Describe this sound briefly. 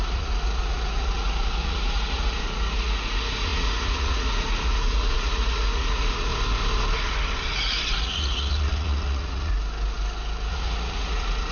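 Go-kart engine running under throttle, its pitch rising and falling again and again as the kart speeds up and slows for corners, over a heavy low rumble.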